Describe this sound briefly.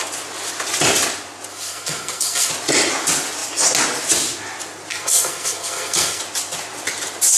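Repeated thuds and slaps of bodies hitting tatami mats as an aikido partner is thrown and takes breakfalls, over a steady low hum.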